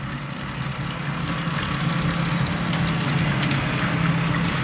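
HO scale model train running past: a steady engine-like hum from the Rio Grande diesel locomotive, with faint clicks of the wheels over the track, growing a little louder over the first couple of seconds.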